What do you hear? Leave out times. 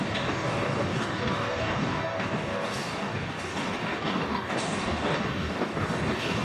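Freight cars of a unit coal train rolling past at speed, a steady rumble with irregular clicks and clacks of the wheels over the rail joints.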